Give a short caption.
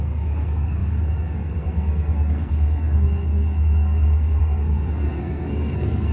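A DSB ME-class diesel locomotive hauling double-deck coaches draws into the platform. Its deep rumble grows louder as it comes closer and passes.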